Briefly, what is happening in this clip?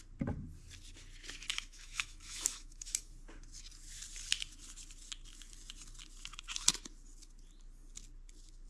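Hands handling a watch and its green fabric band as the band is fitted and the watch strapped onto a wrist: scattered small clicks and soft rustling of fabric.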